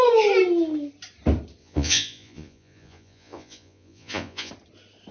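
A child's voice calls out with one long falling pitch, then a white stair safety gate is swung shut: two loud knocks about one and a half seconds in, followed by lighter clicks and taps as it latches.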